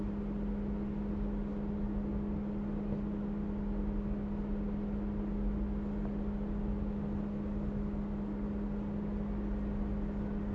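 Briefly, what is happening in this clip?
Off-road vehicle engine running at a steady speed, heard as a constant droning hum over a low rumble, with no change in pitch for the whole time.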